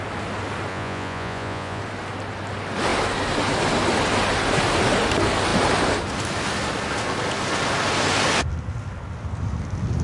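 Sea waves and wind: a steady rushing that grows louder about three seconds in as surf breaks along the shore, then drops away abruptly near the end to a quieter low rumble.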